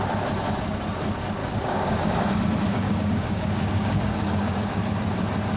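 Škoda RTHP fire truck's diesel engine running as the truck drives along, heard inside the cab: a steady low drone that grows a little louder about two seconds in.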